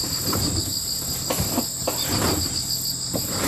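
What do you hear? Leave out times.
Steady high insect trilling from outside. A few short knocks and rustles come from someone moving about at a seat inside the camper van.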